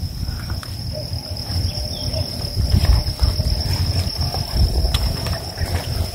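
Outdoor garden ambience: a steady, high-pitched insect drone, with an irregular low rumble and a few faint clicks from the handheld phone as it is carried.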